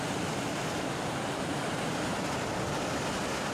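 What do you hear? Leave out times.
Caribbean Sea surf breaking against a rocky shoreline.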